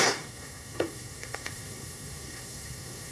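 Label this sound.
knock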